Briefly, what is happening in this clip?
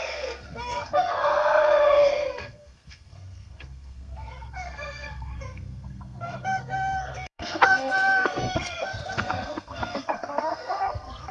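Gamecock roosters crowing, with chickens clucking between the crows.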